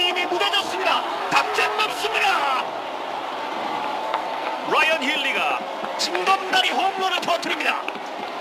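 Baseball TV broadcast sound: commentators' voices over a steady stadium crowd din as a home run is hit.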